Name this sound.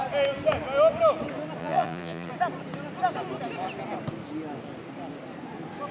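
players shouting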